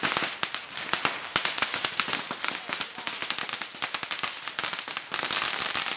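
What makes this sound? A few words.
firecrackers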